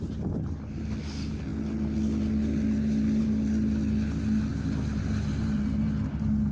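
A steady low engine drone that swells about one and a half seconds in and then holds an even pitch.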